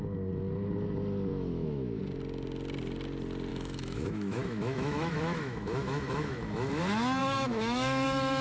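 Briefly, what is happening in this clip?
Ski-Doo Summit 850 E-TEC Turbo R snowmobile's turbocharged two-stroke engine running hard under a rider. Its pitch rises and falls with the throttle.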